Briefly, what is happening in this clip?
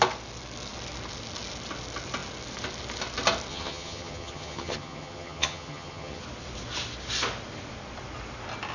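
Small perforated metal skimmer stirring noodles in a tiny aluminium saucepan of boiling water.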